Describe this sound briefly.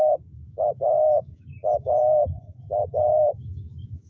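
Spotted doves cooing.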